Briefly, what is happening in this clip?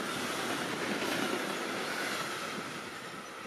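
Freight train of sliding-wall covered wagons passing at speed close by.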